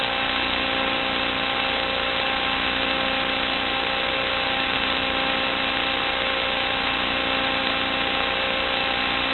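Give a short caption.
Steady electrical hum and hiss with several constant tones, from the audio channel of an analog FPV video link.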